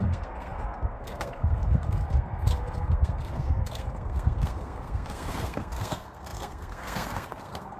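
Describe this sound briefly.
A horse's hooves clopping in irregular steps on icy, packed-snow ground.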